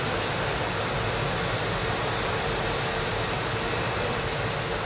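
Hydraulic cargo lift lowering its platform: a steady hiss with a faint, even hum.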